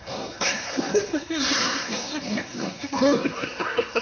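A man coughing and laughing, then a quick, even run of short sounds near the end.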